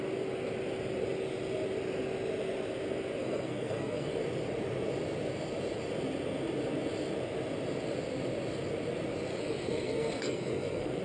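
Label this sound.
forge blower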